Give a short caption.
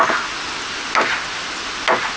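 Hammer blows on timber.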